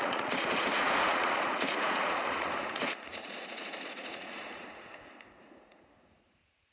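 Sustained machine-gun fire, loud and dense, cutting off abruptly about three seconds in, followed by an echo that fades away over the next three seconds.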